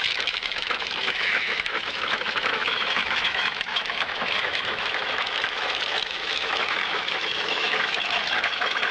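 Hard plastic wheels of a child's low ride-on tricycle (Big Wheel style) rolling on a concrete sidewalk: a steady, dense crackling rattle.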